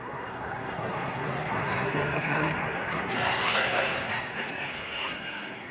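A full-size pickup truck drives past on a snowy road, its engine and tyre noise building and then fading. About three and a half seconds in, the 1/10-scale RC Ford F-150 Raptor's brushless VXL motor whines up in pitch as the RC truck speeds close past.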